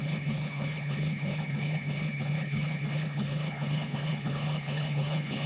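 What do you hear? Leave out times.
Valtra 8550 tractor's diesel engine running flat out under heavy load while pulling a sled, with a steady high whistle above the engine note.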